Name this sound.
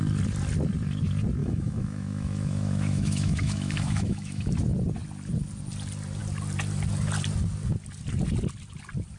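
engine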